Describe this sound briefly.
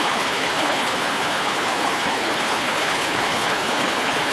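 Heavy rain pouring steadily onto flooded ground, a dense even hiss that swells slightly now and then.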